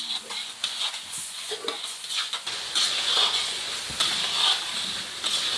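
Long metal spatula stirring and scraping a chilli spice paste frying in a large steel wok: a steady sizzle with repeated metal-on-metal scrapes, getting louder about three seconds in.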